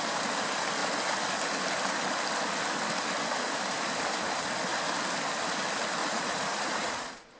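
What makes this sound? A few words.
stream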